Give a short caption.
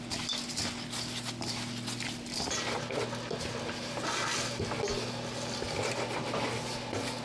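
Kitchen clatter of utensils and dishes being handled and stirred.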